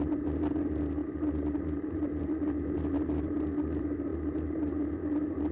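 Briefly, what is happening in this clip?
Steady, loud wind and road rumble picked up by a bicycle-mounted action camera while riding, with a constant low hum underneath.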